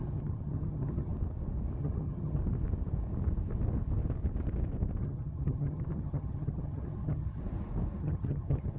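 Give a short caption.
Wind buffeting the microphone of a camera carried on a moving road bike: a loud, steady low noise.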